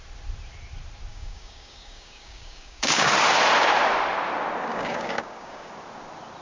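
A single shot from a Stoeger M3500 12-gauge shotgun firing a rifled slug, loud and sudden about two and a half seconds in, its echo dying away over the next two seconds before cutting off abruptly.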